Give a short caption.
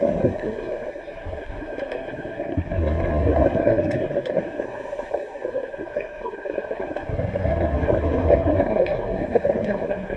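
Scuba regulator exhaust bubbles heard underwater in a swimming pool.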